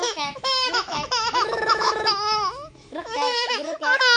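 A baby laughing in high-pitched runs, broken by short pauses.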